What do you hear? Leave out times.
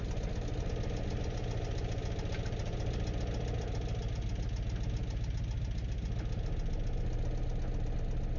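Small sailboat's freshly overhauled engine running steadily at low speed as the boat motors through the harbour.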